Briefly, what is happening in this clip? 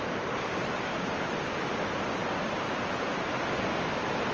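A river in flood rushing past.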